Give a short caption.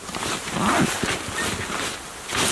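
A backpack being opened and unpacked: fabric rustling and handling noise.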